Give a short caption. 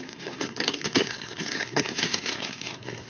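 Foil Pokémon booster-pack wrappers crinkling and a metal collector's tin being handled, with many small clicks and taps.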